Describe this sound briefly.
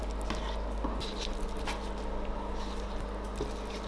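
A knife slicing through a smoked brisket and knocking on a wooden cutting board in several separate strokes, over a steady background hum.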